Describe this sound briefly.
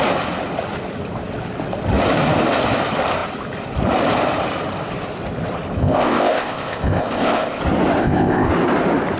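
Wastewater churning and splashing in the tanks of an activated-sludge treatment plant, stirred up by aeration in the sequencing batch reactors.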